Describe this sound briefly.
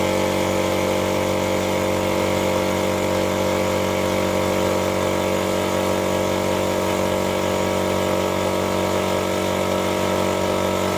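Superworks direct-drive air compressor running steadily under load, pumping its 40-litre tank up from empty, with the tank pressure rising. A constant motor-and-pump drone made of many steady tones, unchanging in loudness.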